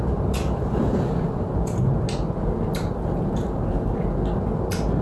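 A plastic fork clicking and tapping against a plastic salad container, about seven light, scattered clicks, over a low steady hum.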